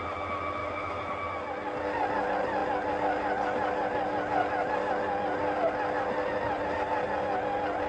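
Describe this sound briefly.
Electric stand mixer with a flat beater running steadily, mixing crumbly flour, butter and milk into a dough, with a steady motor whine.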